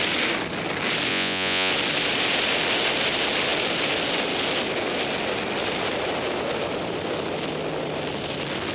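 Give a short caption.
Honda CBR954RR's inline-four sportbike engine pulling hard at high revs, with faint rising pitch as it accelerates.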